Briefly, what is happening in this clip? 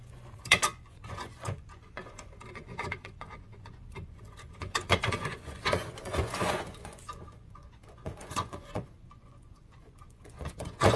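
Diagonal wire cutters snipping the copper wires of an old battery charger's transformer, with metal parts clinking and clanking on a steel workbench in scattered sharp clicks and short clusters. A steady low hum runs underneath.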